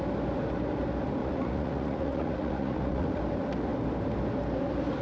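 Steady running noise of a moving train heard from aboard: wheels rolling on the rails, with a steady hum beneath.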